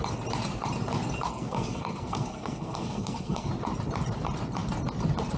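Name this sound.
horse hooves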